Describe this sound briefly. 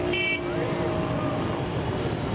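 Busy street noise: motorcycle and car engines running close by.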